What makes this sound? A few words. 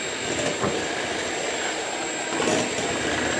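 hand mixer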